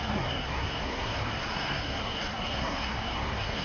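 Insects chirping in a steady background chorus, high held tones that come and go in short spells. A few faint wet clicks from a hand moving through a tub of small raw fish.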